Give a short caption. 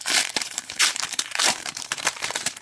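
Foil wrapper of a 2019 Panini Elite football card pack being torn open and crinkled by hand, a run of sharp crackles with several louder rips.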